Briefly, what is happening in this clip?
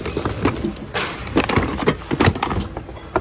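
Hands rummaging through a bin of mixed secondhand goods: plastic toys and boxes knocking and clattering irregularly against each other, with rustling of fabric and packaging.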